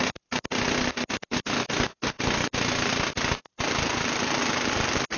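Milwaukee M18 1-inch impact wrench hammering hard and rapidly as it drives a 10-inch lag screw into a wooden log round. It breaks off for an instant about four times and stops shortly before the end.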